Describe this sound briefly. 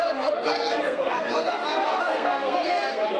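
Many people praying aloud at the same time, a dense mass of overlapping voices with no pauses.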